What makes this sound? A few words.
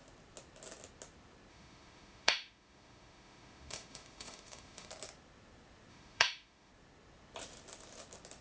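Go stones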